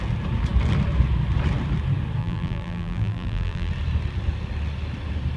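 Diesel engine of a 2005 Blue Bird Vision school bus running at low speed as the bus slows to a stop, heard as a steady low drone from inside the bus, with a few light rattles early on.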